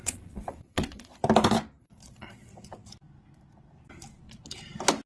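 Small clicks, taps and light rattles of a screwdriver and wire connectors as bell wires are fastened to a fire alarm panel's terminals, with a louder short rattle about one and a half seconds in.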